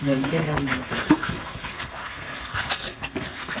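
A low, drawn-out vocal sound from a person in the first second, with a slight rise and fall in pitch. It is followed by scattered faint clicks and scuffs as people squeeze through a narrow rock passage.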